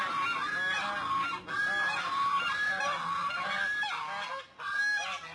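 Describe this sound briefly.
A small flock of domestic geese honking loudly and repeatedly, several birds calling over one another with only brief lulls.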